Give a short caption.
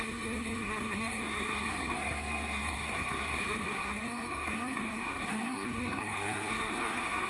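Trophy Truck's V8 engine heard from on board, revving up and dropping back again and again over a heavy low rumble.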